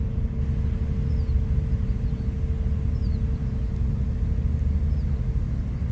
La Faute-sur-Mer, France - Fishing vessels
Fishing vessels going to the mussels, early on the morning during the very low tide. The sound is deaf.